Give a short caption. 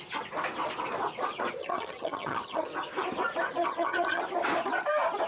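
Barnyard fowl clucking, many short calls overlapping, with a few louder calls standing out.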